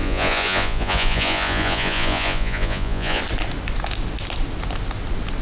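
Small clear plastic bags of kit parts crinkling and rustling as they are handled and opened, with scattered light clicks.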